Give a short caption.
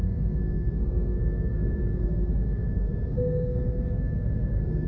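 Airbus A330-200 twin turbofan engines at climb power, heard from inside the cabin beside the wing: a steady low rumble with a steady high whine over it.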